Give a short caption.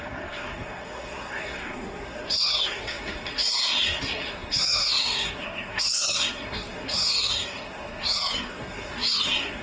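Very young kittens mewing while they wrestle.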